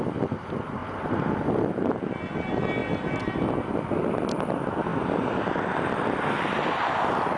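Diesel locomotive ploughing at speed through deep snow drifts: a loud, dense rush of engine noise and flung snow, swelling louder near the end as the spray bursts close.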